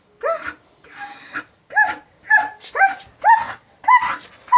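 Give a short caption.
A 16½-year-old Samoyed bitch crying out in a seizure.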